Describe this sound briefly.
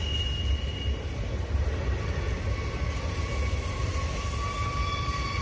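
Double-stack intermodal well cars of a freight train rolling past with a steady low rumble.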